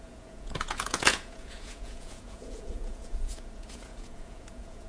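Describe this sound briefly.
Tarot cards being shuffled by hand.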